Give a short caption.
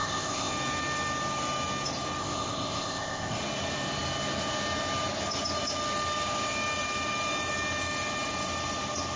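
CNC router spindle running and routing through a wooden sheet: a steady high whine over a constant noisy rush. The whine drops out briefly a couple of times, and there are a few light clicks.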